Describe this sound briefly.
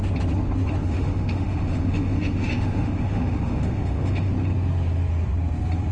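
Engine of a WISSOTA Hornet dirt-track race car, a front-wheel-drive four-cylinder, heard from inside the car, running at a near-steady speed without big revs. Short clicks and rattles come through over the drone.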